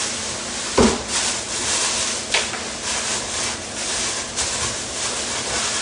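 Pots simmering on the stove with a steady hiss, broken by one sharp knock about half a second in and two lighter clicks, around two and four seconds in.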